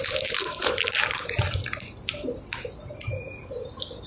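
Stylus or pen tip tapping and scratching on an interactive whiteboard screen while writing, a run of short dry clicks that thins out over the last second or two.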